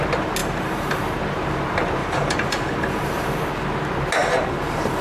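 Small wrench clicking against metal as the bolt on top of a tractor's fuel filter head is snugged down: a few light metallic clicks, with a sharper one about four seconds in, over a steady low background hum.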